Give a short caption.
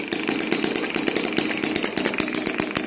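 Small single-cylinder spark-ignition engine running, firing as a rapid, uneven string of sharp pops that drops out briefly a few times.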